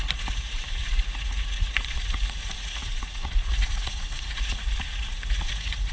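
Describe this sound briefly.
Wind buffeting the action camera's microphone as a mountain bike rolls fast down a loose gravel track, with a steady low rumble and the tyres rattling and clicking over stones.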